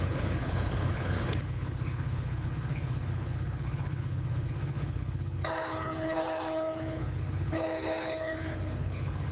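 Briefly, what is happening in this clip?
An NJ Transit multilevel commuter train rolling past at close range, with a steady low diesel rumble and wheel-and-rail noise.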